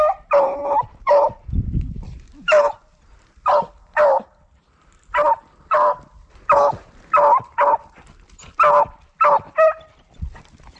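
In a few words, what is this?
hunting dogs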